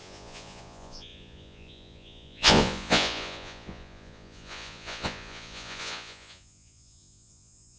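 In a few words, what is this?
shot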